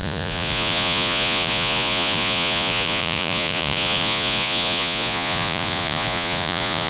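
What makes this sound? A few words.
rain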